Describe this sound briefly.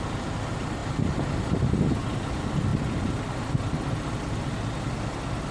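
A 2006 GMC C8500 dump truck's 7.8-litre inline-six diesel idles steadily while the hydraulic hoist lowers the raised steel dump bed.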